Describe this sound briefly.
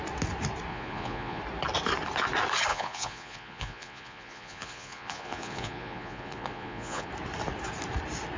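Photocards being handled and slid into plastic card sleeves.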